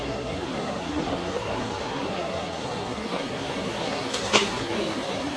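Steady rumbling vehicle noise, with a single sharp knock about four seconds in.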